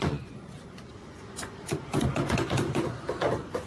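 Claw hammer driving nails into siding: two sharp blows at the start, then, from about two seconds in, a quick run of rapid taps.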